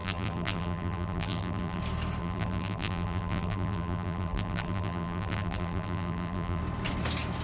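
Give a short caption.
A steady low mechanical drone, like a motor running.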